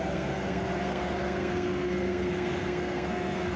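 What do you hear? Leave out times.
A wheeled feller buncher's diesel engine running steadily, with a constant hum and whine.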